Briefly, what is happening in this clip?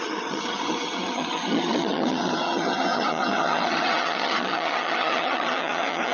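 YTO LY1104 tractor's diesel engine running under load as it pulls a rotary tiller through the soil, growing steadily louder as the tractor draws near.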